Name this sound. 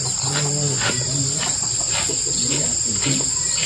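footsteps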